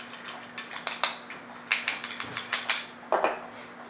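A run of quick, irregular clicks and light knocks as a flathead screwdriver is worked through a small plastic screwdriver magnetizer block to magnetize its tip, with a louder knock near the end.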